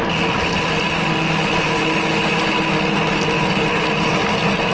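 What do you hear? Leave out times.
Running noise of a ride along the road: a steady mechanical whine over a rushing haze of tyre and wind noise.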